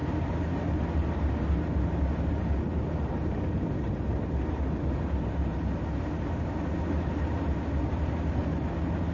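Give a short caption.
Steam train running close by.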